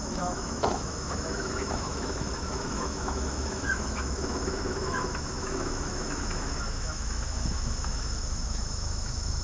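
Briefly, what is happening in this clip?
Crickets chirp steadily over the crackling hiss of a handheld firework sword (a sparkler-type flare) burning, with a few small pops.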